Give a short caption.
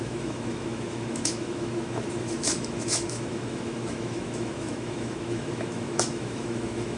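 A steady low hum with a few short clicks and taps from hands working at a shrink-wrapped cardboard phone box.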